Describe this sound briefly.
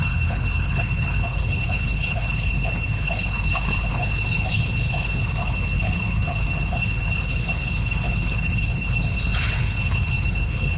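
Steady, high-pitched drone of insects in tropical forest, unbroken throughout.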